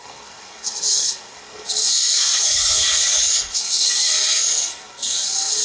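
Detail gouge cutting into dry aspen spinning on a wood lathe, shaping an ogee curve. The cut makes a hissing, shaving sound in four strokes, the longest about two seconds in, with a dull low thump partway through it.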